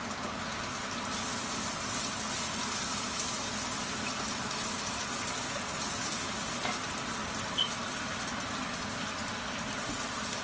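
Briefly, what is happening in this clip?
Chopped onions and green chilli sizzling steadily in hot oil in a clay pot.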